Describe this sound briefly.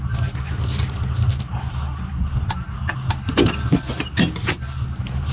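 Soft rustling of hands smoothing a cotton T-shirt and DTF transfer film.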